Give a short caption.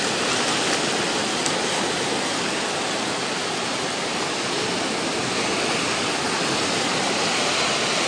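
Small sea waves breaking and washing up a shallow sandy shore: a steady rush of surf.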